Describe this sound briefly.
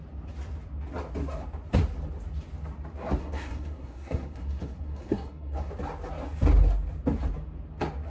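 Cardboard diaper boxes being lifted, set down and stacked on a closet floor: scattered knocks and thumps.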